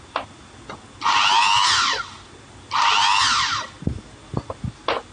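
Hand-held magnet wire stripping machine's motor run twice in short bursts of about a second each, followed by a string of light clicks and knocks.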